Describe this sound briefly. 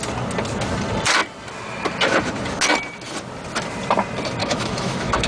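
Plastic retaining clips of a 2012 Chevrolet Silverado's dash trim bezel clicking and cracking as the panel around the radio is pried loose with a plastic pry tool.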